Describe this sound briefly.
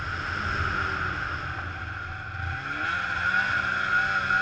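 Ski-Doo snowmobile engine running under way, its revs rising and falling with the throttle over a steady high whine.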